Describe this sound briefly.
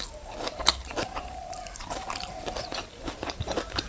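Eating rice by hand from a steel plate.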